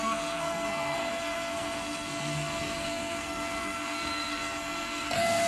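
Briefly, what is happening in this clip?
Steady electrical hum and whine of an induction heat-treatment line heating steel oil casing, made up of several held tones.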